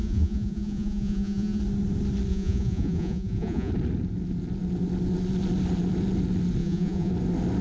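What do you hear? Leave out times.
GoPro Karma quadcopter's motors and propellers humming at a steady pitch, heard from its onboard camera over wind rush.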